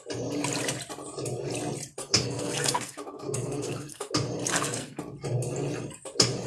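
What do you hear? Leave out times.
Electrolux LM08 top-loading washing machine in its wash cycle.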